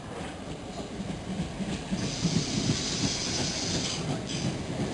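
Southern electric multiple-unit train running along the platform close by, its wheels rumbling and clattering on the rails and getting louder. A high hiss comes in about two seconds in and cuts off about four seconds in.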